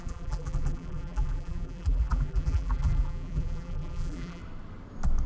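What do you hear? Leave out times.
Computer keyboard typing.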